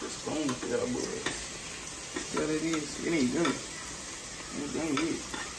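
Bacon strips sizzling in a frying pan, with a few sharp metal clinks of cutlery as a spoon is taken from a utensil holder. A wavering voice-like tone comes and goes three times.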